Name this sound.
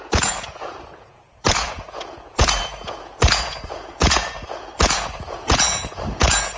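pistol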